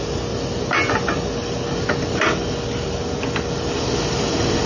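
Aluminium steamer tier clanking as it is set down onto a metal cooking pot: a knock about a second in and a louder one a second and a half later, with a few lighter taps, over a faint steady hiss.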